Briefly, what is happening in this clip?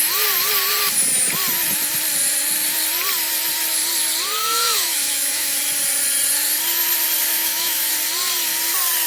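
Electric angle grinder running against rusty metal pump housing, grinding and brushing off rust. Its motor whine keeps sagging under pressure and rising again when it is eased off, over a steady high hiss from the abrasive on the metal.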